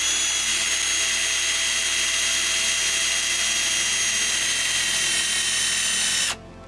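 Power drill boring a twist bit through thick plywood: a steady, loud motor whine for about six and a half seconds that cuts off. The drill starts again near the end, its pitch rising as it spins up.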